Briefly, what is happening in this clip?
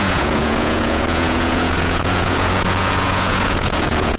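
BMW R1200GS flat-twin engine pulling hard on the move.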